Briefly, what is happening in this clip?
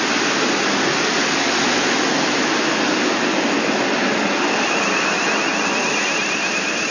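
Water mist kitchen fire suppression system discharging onto a cooking-oil fire: a loud, steady hiss of spray from the nozzles.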